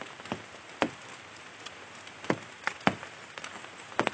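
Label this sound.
taps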